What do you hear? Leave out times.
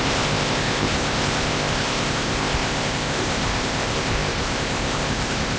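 Steady hiss of amplified op-amp noise from an OPA1662 noise-test circuit running at a gain of 101, which measures −80.5 dB of noise. A low hum sits underneath.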